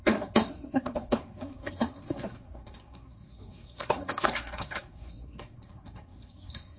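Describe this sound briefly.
Clicks, clacks and rattles of parts being handled on a Toro Recycler 22 self-propelled mower as the drive belt is worked onto the transmission pulley and the sprung transmission bracket is fitted back on, in several short bursts of knocking. Faint bird chirps come through now and then.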